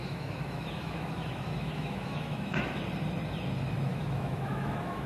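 Steady background hiss with a low hum, broken by a single sharp click near the middle.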